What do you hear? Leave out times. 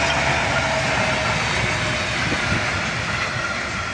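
H class diesel locomotive passing close by.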